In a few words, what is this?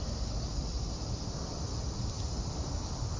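insects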